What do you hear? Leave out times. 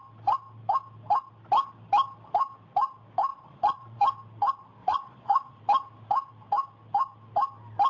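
White-breasted waterhen calling its monotonous 'ruak-ruak'.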